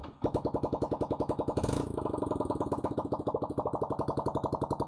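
Yamaha Sniper 150's single-cylinder four-stroke engine just started, running at an even, rapid-pulsing idle, with a short louder surge about two seconds in.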